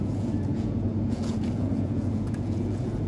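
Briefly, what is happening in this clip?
Steady low machine hum, with a few faint clicks.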